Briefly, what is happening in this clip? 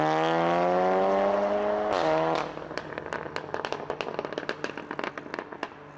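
Volkswagen Golf engine revving hard as the car accelerates.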